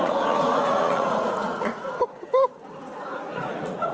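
Taser discharge: a steady train of rapid electrical clicks from the probes in two men's backs, with the men crying out twice in short yelps a little past the middle, over loud talking from onlookers.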